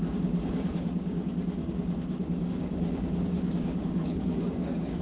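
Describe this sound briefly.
Diesel locomotive running steadily at speed, heard from inside the cab: a constant engine drone with a low rumble underneath.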